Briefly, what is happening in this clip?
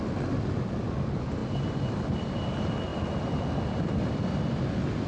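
Steady rush of airflow over the microphone as an ultralight motor-glider trike soars in a thermal.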